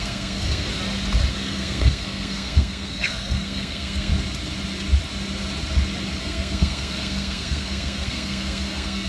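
Cabin noise inside a Boeing 757-300 rolling along the runway just after landing: a steady engine and airflow drone with a constant low hum, and irregular low thumps from the wheels running over the runway surface.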